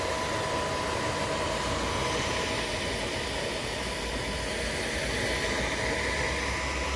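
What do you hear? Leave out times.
Superconductor Technologies Hybrid 98 cryocooler running, a steady low hum with a faint steady whine and the airy noise of its cooling fan.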